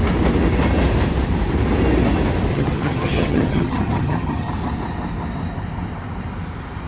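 Freight train's covered hopper cars rolling past at close range, the wheels rumbling and clicking on the rails. The sound fades steadily as the last car goes by and the train pulls away.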